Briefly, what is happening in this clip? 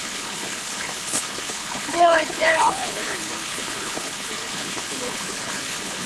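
Indistinct voices of people and children talking, none of it clear words, over a steady hiss.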